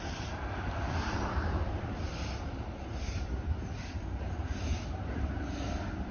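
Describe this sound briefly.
Heavy street traffic of trucks and buses with a steady engine rumble.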